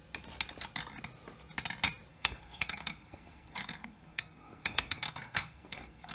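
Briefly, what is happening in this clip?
Irregular metallic clicks and clinks of a hand-held T27 Torx wrench turning and seating the cylinder base screws on a chainsaw engine.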